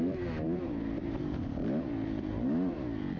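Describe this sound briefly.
Dirt bike engine heard up close from on board, revving up and dropping off again and again as the rider accelerates, shifts and rolls off around a motocross track.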